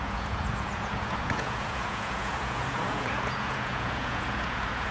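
Steady outdoor background noise, with a low hum that starts about halfway through and a single faint click about one and a half seconds in; no clear calls from the hens.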